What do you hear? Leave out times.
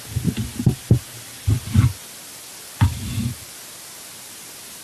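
Low rumbling handling noise from the camera being moved about, in several bursts.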